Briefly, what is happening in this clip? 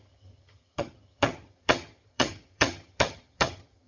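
Hammer driving nails into wood: a single knock.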